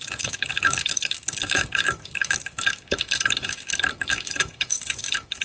Sound effects > Natural elements and explosions
Sodacan fizz (EDITED)
Subject : A tall 33cl soda can, recorded pointing slightly down to the opening. An edited version with a fair bit of limiters and a denoise to make it more poppy. (Too much) Date YMD : 2025 July 23 In the Early morning. Location : France indoors. Sennheiser MKE600 P48, no filter. Weather : Processing : Trimmed and normalised in Audacity, limiters and a denoise to make it more poppy.